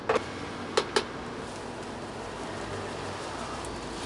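Three sharp knocks in the first second or so, then a steady splashing rush as white liquid is poured from a plastic jug into a large aluminium pot.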